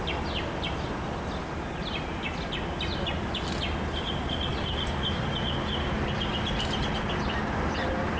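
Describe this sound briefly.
Steady low rumble of an NJ Transit ALP-45DP dual-mode locomotive approaching from a distance under diesel power.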